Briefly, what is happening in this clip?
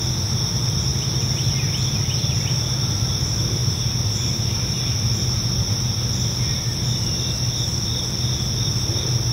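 Steady high-pitched insect chorus that holds unbroken throughout, over a constant low hum, with a few faint short chirps here and there.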